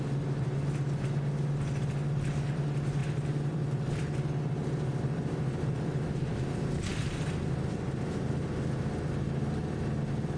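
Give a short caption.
Detroit Diesel 6V71N two-stroke V6 diesel of a 1982 GMC New Look bus running under way, a steady low drone heard from inside the cabin.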